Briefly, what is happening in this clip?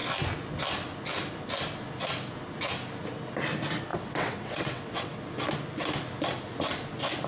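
Chef's knife slicing carrots into rounds on a plastic cutting board.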